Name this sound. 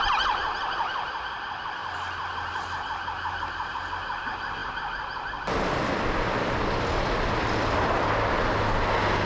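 ambulance siren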